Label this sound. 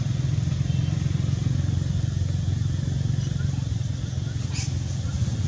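rumble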